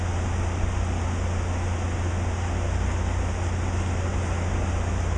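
Steady low mechanical hum under an even hiss of background noise, with no distinct events.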